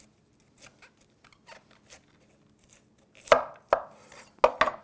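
Chef's knife cutting a thick slice through a whole head of cauliflower on a wooden cutting board. Faint crackling at first, then four sharp, crunching knocks from about three and a half seconds in as the blade goes through.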